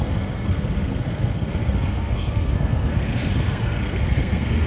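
Low, steady rumble of idling vehicle engines and street traffic close by, with a short, sharp hiss a little under three and a half seconds in.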